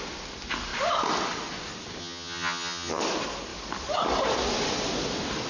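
Tennis rally on a clay court: tennis balls struck by rackets about every one and a half seconds, with two sharp, louder hits (at the start and about three seconds in) and softer shots from the far end between them, echoing in a large hall.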